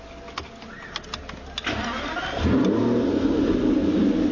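Aston Martin Vanquish 5.9-litre V12 being started: a few clicks, then the starter cranks about one and a half seconds in and the engine catches with a loud flare of revs, dropping back toward idle near the end.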